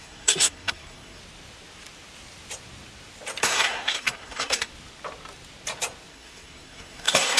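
Steel cant hook clinking and scraping as a squared wooden cant is levered over on the steel bed of a portable sawmill. A handful of short clanks and knocks, with a longer run of them around halfway and another near the end.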